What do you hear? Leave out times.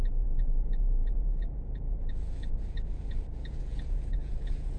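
Small car's engine running, heard from inside the cabin.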